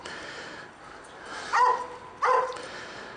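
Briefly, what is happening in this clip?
A dog barking.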